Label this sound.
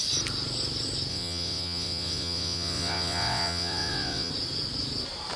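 insects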